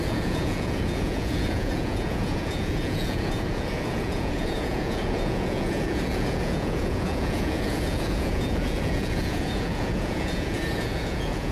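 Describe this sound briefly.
Covered hopper cars of a freight grain train rolling past close by: a steady, loud rumble of steel wheels with clickety-clack over the rail joints. The grade crossing's Safetran mechanical bell keeps ringing faintly through it.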